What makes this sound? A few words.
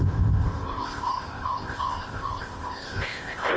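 puppy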